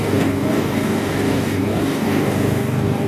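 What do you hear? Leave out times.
IPSO 25 lb commercial front-loading washing machine running a hot wash: a steady motor hum with sudsy water sloshing in the turning drum.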